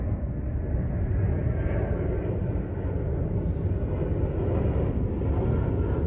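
Steady low rumbling noise that stays at an even, fairly loud level throughout.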